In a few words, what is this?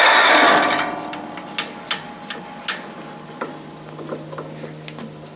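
lathe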